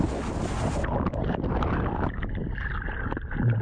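Rushing noise of a breaking wave and spray close on a GoPro's microphone inside the barrel; about a second in it turns muffled as the camera goes under the water, leaving churning, bubbling turbulence with small clicks.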